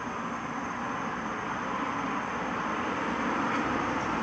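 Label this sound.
traffic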